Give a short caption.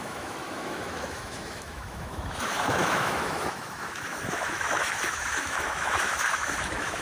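Small waves lapping and washing up a sandy beach.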